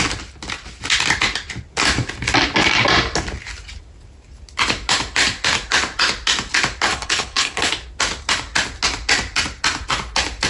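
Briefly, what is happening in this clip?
A tarot deck being shuffled by hand.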